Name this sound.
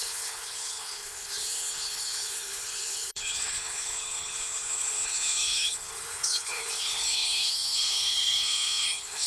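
rotary tool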